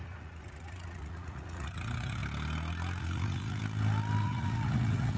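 Diesel tractor engines running and revving up under load as they pull a stuck loaded trolley, growing louder about one and a half seconds in and again a couple of seconds later.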